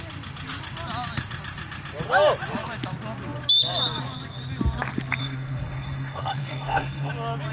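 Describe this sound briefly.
Youth football match.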